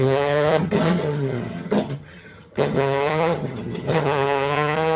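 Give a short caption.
A man imitating a dirt bike with his voice: a buzzing engine note that rises in pitch through each gear. The sound comes in four runs, each cut briefly as if for a gear shift.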